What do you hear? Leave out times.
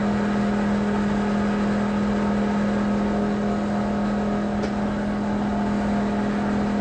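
A steady machine hum at one pitch.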